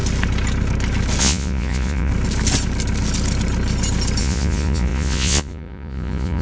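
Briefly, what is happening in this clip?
Kioti DK40SE compact tractor's diesel engine running steadily at high revs.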